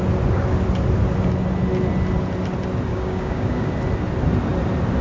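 Wind blowing across the microphone, a steady low rumble.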